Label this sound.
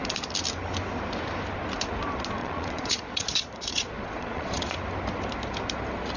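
sticks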